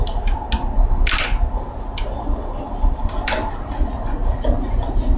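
Scattered short clicks and knocks, the loudest about a second in and another about three seconds in, as a small scoop is worked in a bucket of wet concrete and tipped into a box-shaped foundry mold.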